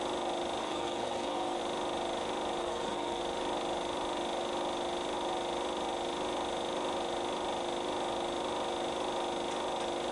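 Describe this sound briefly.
Steady, unchanging mechanical drone with a constant hum, no breaks or changes in level.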